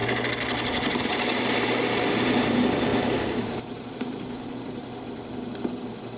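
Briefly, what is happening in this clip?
Benchtop drill press running with a steady motor hum while its Forstner bit bores a concealed-hinge cup hole into a melamine board.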